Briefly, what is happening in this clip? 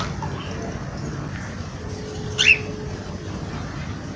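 Caged birds chirping in an aviary.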